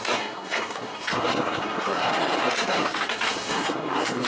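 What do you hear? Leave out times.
Heavy scrap-processing machinery running, with irregular metal clanks and bangs of scrap steel being handled and cut over a steady din.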